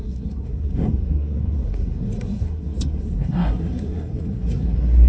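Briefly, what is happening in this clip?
Inside the cabin of a 2002 Jeep Liberty on the move.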